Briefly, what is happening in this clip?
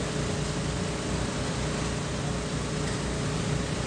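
Engine machinery running steadily: an even drone with a constant hum.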